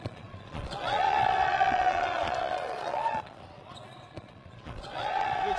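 Basketball game sound: a few sharp bounces of the ball on the hardwood court under a long drawn-out voice-like shout that starts about a second in and holds for a couple of seconds, then starts again near the end.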